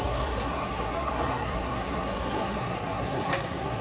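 Steady low background hum and hiss of a quiet room, with a faint click right at the start and another about three and a half seconds in.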